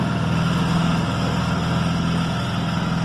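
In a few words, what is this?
lawn mower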